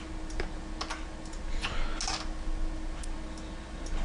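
Typing on a computer keyboard: a series of scattered, irregular keystrokes.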